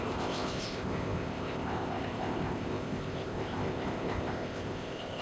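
New York City subway train running past the platform at speed, with a steady loud rumble of steel wheels on the rails.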